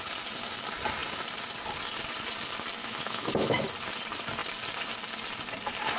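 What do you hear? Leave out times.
Peeled hard-boiled eggs frying in hot oil, a steady dense sizzle. The sizzle comes from moisture still on the freshly peeled eggs meeting the oil.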